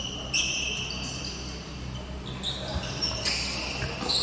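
Sports shoes squeaking on the tiled floor of an indoor futsal court: many short, high squeals at different pitches, overlapping, with a few sharp knocks of the ball being kicked.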